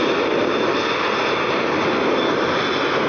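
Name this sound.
jet engine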